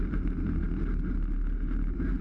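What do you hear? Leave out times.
Polaris RZR 570 side-by-side's single-cylinder engine running at a steady pace as the machine drives along a dirt trail.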